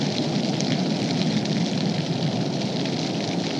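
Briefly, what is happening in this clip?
Steady outdoor background hiss with faint scattered crackles.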